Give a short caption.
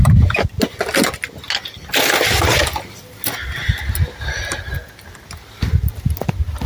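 Irregular crunches, scrapes and dull knocks of footsteps on gravelly rock and of the phone being handled close to the rock, in scattered clusters.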